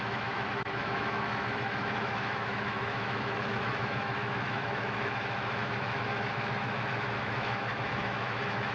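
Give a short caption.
Southern Pacific diesel-electric locomotives running steadily as they pull a freight train, heard from a car pacing alongside, with road and wind noise mixed in.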